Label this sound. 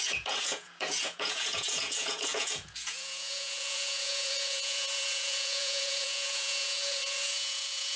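hand plane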